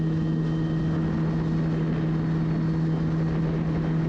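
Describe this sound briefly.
Jet ski engine running at steady cruising speed: a loud, even drone over a rushing noise.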